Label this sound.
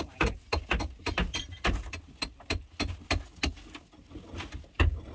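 hammer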